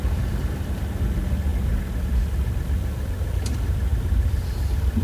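Low, steady rumble of a moving vehicle on the road, with a faint click about three and a half seconds in.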